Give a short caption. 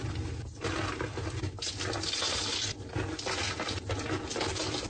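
Blocks of dyed gym chalk being crushed and crumbled in bare hands: dense, irregular crunching and crumbling, with chunks and powder falling onto a loose chalk pile.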